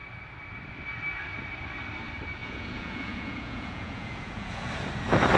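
Airbus A300-600ST Beluga's twin CF6 turbofan engines at takeoff thrust during the takeoff roll: a high whine fades early on while the broad jet rumble grows steadily louder. Gusts of wind hit the microphone about five seconds in and again at the end.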